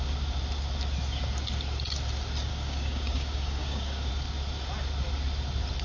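Steady low hum of a vehicle engine idling, heard from inside the parked van's cab, with a few faint clicks.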